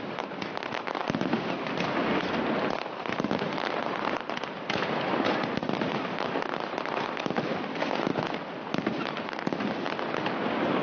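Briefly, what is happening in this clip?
Fireworks display.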